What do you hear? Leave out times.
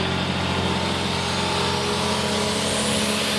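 Super stock pulling tractor's turbocharged engine running hard at high revs as it pulls the sled.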